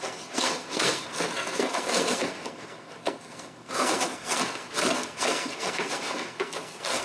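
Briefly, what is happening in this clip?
Cardboard shipping box being cut down and torn open with a blade: irregular scraping and ripping of cardboard in bursts with a few pauses and sharp snaps.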